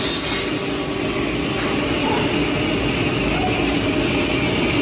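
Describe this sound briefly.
SCM Sigma 65C beam saw running: a steady mechanical noise.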